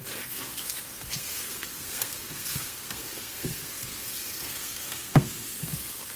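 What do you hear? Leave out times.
Scrambled eggs sizzling in a hot skillet as a rubber spatula scrapes and stirs them, with small scraping clicks.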